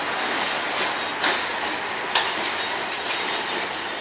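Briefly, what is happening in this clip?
Freight train rolling past on a station track: a steady rumble of wheels on rail with sharp clicks as the wheels cross rail joints and points, and a thin high squeal from the wheels.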